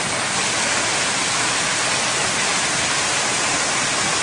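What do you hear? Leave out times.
Small waterfall cascading over rocks into a pool: a steady, even rush of falling and splashing water.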